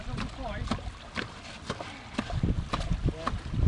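Wind rumbling on the microphone, with faint talk in the background and repeated sharp clicks and knocks of boots stepping on rock.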